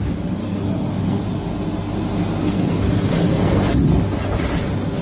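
Metal door of a snack vending machine being handled: one sharp thump about three and a half seconds in, over a steady low hum from the machine's refrigeration running.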